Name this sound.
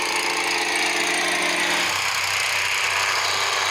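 light aircraft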